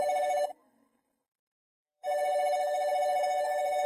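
Telephone bell ringing in repeated rings: one ring cuts off under a second in, and after a pause of about a second and a half the next ring lasts about two seconds.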